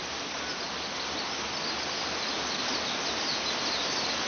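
Outdoor garden ambience: a steady hiss with a run of high, quick chirps that begins about a second in and grows denser toward the end.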